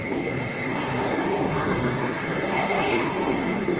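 Murmur of many people's voices over a steady high-pitched hum, with a brief rising squeal about three seconds in.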